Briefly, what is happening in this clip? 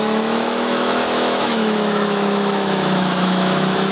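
A car engine revs up.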